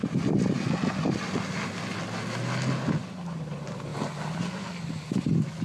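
Volkswagen Touareg's 4.2-litre V8 running at low revs as the SUV crawls over rutted dirt, its hum swelling a little about halfway through. Irregular thumps near the microphone, with wind noise.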